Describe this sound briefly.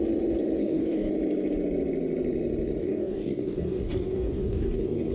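Traxxas TRX-4 Defender RC crawler's electric motor and geared drivetrain whining as it crawls over a boulder.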